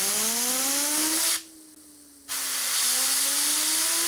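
A fidget spinner driven by a blast of compressed air: a loud hiss of air with a whine that rises in pitch as the spinner speeds up. The air cuts off about a second in and the whine sinks slightly as the spinner coasts, then the air comes back about a second later and the whine climbs again.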